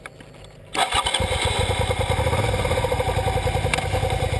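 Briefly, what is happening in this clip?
Suzuki SV650's V-twin engine and wind noise heard from low by the rear wheel.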